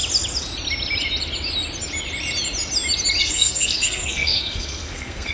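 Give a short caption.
Wild birds singing.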